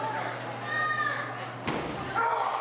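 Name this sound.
wrestling ring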